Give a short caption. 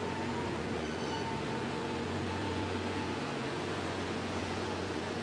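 JR West 87 series Twilight Express Mizukaze, a hybrid diesel-electric train, running slowly along the platform with a steady low hum of machinery and rolling noise.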